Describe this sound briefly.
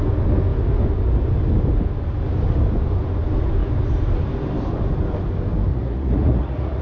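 Electric hybrid car ferry's machinery running, a steady low rumble heard on the open car deck with wind on the microphone.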